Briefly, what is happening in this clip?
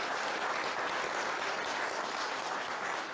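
Audience applauding.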